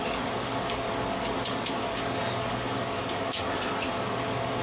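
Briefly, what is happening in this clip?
Curtain-type mortice lever lock being picked with a Dangerfield pick.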